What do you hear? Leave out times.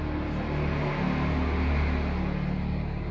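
A motor vehicle passing by.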